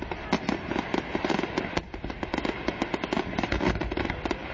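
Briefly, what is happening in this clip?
Fireworks display: aerial shells bursting in a dense, continuous barrage of overlapping bangs and crackles with no pause.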